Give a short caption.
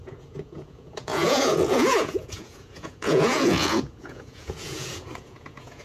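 A few knocks as a fabric-covered hard-shell carrying case is handled and set down on a desk.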